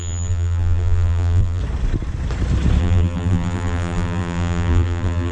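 Street ambience: steady low wind rumble on the microphone mixed with car traffic going by.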